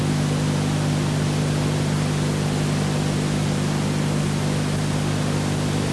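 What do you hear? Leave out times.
Steady hiss with a low electrical hum and no other sound: the blank soundtrack of an old silent film transferred to video.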